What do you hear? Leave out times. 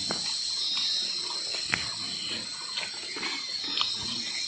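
A steady high-pitched insect drone from the field, with soft chewing and scattered small clicks of fingers eating rice off a banana leaf.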